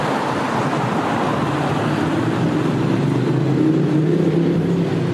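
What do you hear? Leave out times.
City street traffic: the steady hum of road vehicles.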